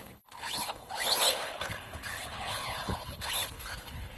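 Arrma Outcast 4S RC car's brushless electric motor whining, rising in pitch as it speeds up about a second in, then settling into a steadier whine.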